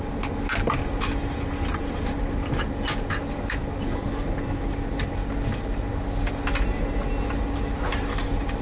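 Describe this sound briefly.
Irregular small clicks, taps and clatter of plastic and metal parts being handled and pulled apart inside an opened LCD projector.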